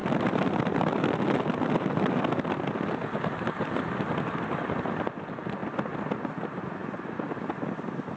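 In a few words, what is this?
wind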